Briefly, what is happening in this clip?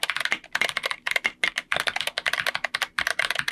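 Fast typing on a 60% mechanical keyboard with Zeal Clickiez 40g switches in an aluminium case with an FR4 plate and SA-profile ABS keycaps: a dense patter of keystrokes.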